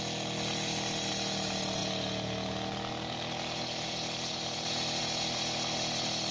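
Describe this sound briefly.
Classic Chevrolet C10 pickup's engine held at high revs during a burnout, the rear tyre spinning on grass.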